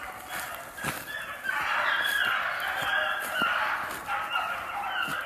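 A pack of young beagles, five to six months old, baying together as they run a rabbit's track. The overlapping chorus of drawn-out bawls grows louder and fuller about a second in.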